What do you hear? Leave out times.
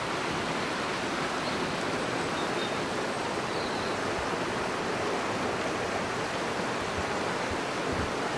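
Steady rush of flowing river water.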